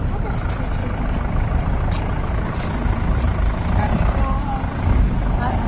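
Wind buffeting a phone microphone outdoors: an uneven low rumble throughout, with faint voices now and then.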